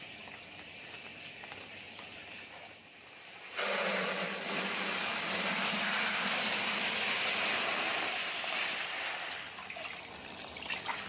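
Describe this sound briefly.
Water from a hose gushing and splashing into a plastic tub of raw rice, filling it to wash the rice.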